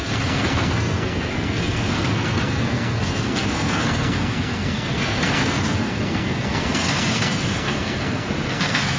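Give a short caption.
Double-stack intermodal freight cars rolling past.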